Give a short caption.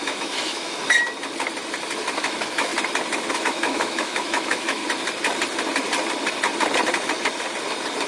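KiHa 185 series diesel railcar running, its engine and running noise sped up into a fast, even chatter.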